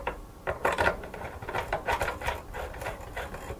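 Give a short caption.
Wi-Fi antennas being screwed by hand onto the card's threaded connectors at the back of a PC case: a run of faint, irregular clicks and scrapes.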